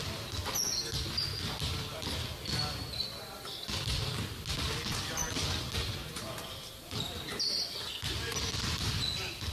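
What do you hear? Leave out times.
Basketballs bouncing on a hardwood gym floor, irregular knocks and thuds echoing in a large gym during shooting practice, with short high sneaker squeaks.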